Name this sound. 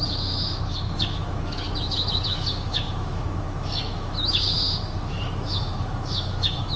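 bird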